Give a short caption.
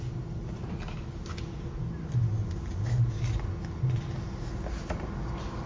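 Sheets of rub-on transfer paper being handled and leafed through: soft paper rustles and light flicks at irregular moments.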